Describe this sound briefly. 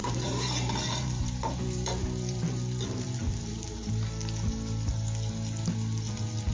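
Sliced onions sizzling steadily in hot oil in a metal pot, frying toward golden brown, with a metal ladle scraping and clinking against the pot as they are stirred.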